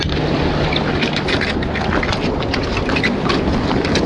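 A quick, irregular run of sharp clicks and taps over steady background noise, with a faint low hum in the first second and a half.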